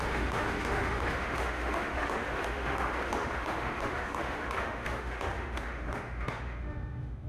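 Small audience applauding, with individual claps standing out, dying away about a second before the end, over a steady low hum.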